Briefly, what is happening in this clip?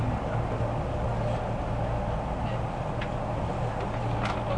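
Inside a JR 183 series electric train car running along the line: a steady low rumble from the running gear on the rails.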